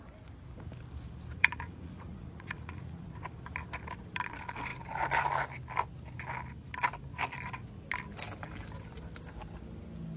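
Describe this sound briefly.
A small puppy chewing and biting a small cup.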